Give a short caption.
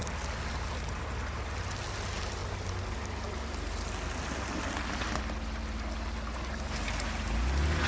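Jeep Wrangler's engine running at low revs as it crawls through a shallow rocky creek.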